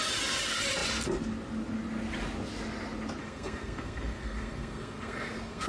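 Hobby servo motors of a six-servo metal robot arm whirring as the arm swings, for about a second and a half and again briefly near the end. A sharp click comes after the first move, and a low steady hum runs between the moves.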